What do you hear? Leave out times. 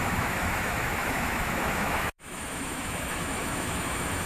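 Forest ambience: a steady rushing hiss under high, steady insect drones.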